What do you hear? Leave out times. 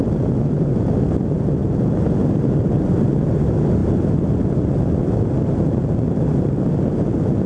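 Steady engine drone and wind rush from a Pegasus Quantum flexwing microlight in flight, its Rotax 582 two-stroke engine running at an even setting, with wind buffeting the microphone.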